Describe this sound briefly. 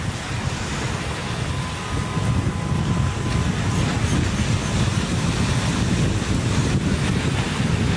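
Small ocean surf washing in at the shoreline, with wind buffeting the microphone.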